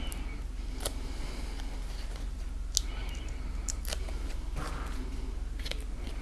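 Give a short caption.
Cardstock pieces being handled, with light paper rustling and scattered small clicks and taps as foam tape squares are pressed onto the back of a cut paper piece.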